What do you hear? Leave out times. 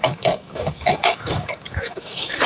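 Irregular small clicks, taps and short rustles.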